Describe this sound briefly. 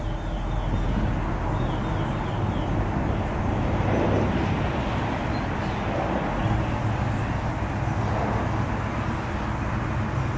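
1949 GMC pickup with a small-block Chevy V8 running as the truck pulls out and drives past.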